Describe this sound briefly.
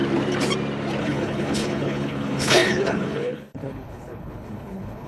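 Wheel loader's diesel engine running steadily under a bucket dump, with whines that rise and fall as the bucket is worked and several loud clunks.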